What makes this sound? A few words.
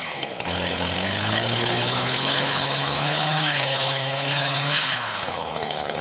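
chainsaw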